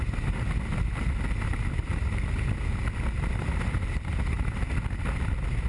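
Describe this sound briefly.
Helicopter in flight heard from inside the cabin: loud, steady engine and rotor noise with a steady high whine running over it.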